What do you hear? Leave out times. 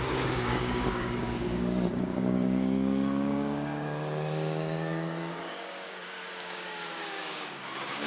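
Austin A30's A-Series four-cylinder engine being driven hard: its pitch climbs in steps through the gears, falls back under lifts, and swings up and down in quick rev arches around corners.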